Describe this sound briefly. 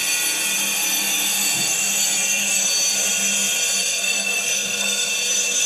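Handheld power tool running steadily on a stone countertop piece at a round cutout, a loud even whine with several high steady tones that does not change.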